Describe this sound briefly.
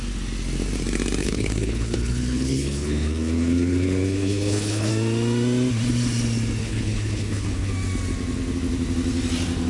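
Kawasaki Z750 inline-four motorcycle engine under way, revving up through the gears.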